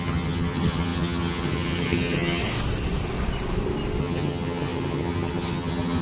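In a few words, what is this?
bird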